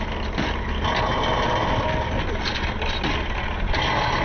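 Clay brick extruding machine running: a steady low drone broken by irregular sharp knocks and clanks.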